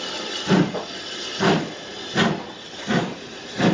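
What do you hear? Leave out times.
Steam locomotive, a BR Standard Class 5 4-6-0, sounding its whistle.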